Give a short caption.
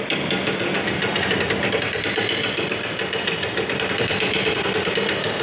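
Coins clicking into the coin slide of a penny-pressing souvenir machine.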